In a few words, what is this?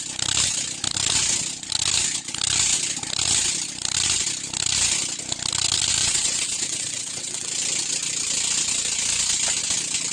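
diesel engine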